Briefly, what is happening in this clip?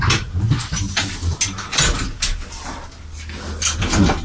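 A horse in a stall of a horse transporter, heard as a string of short, scattered knocks and rustles.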